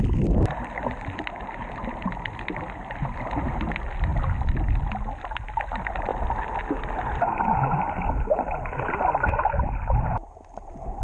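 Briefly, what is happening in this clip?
Muffled underwater sound through a camera's waterproof housing: water sloshing and gurgling with small bubbling crackles.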